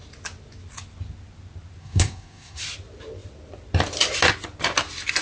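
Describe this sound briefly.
Paper crafting by hand: cardstock rustling, sliding and being pressed on a tabletop as small foam adhesive squares are stuck onto a card panel.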